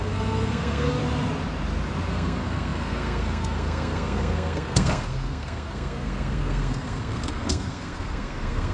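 Steady low rumble of an idling vehicle engine with an even hiss over it. Sharp metallic clinks come about five and seven and a half seconds in as the wire-rack scrap is handled.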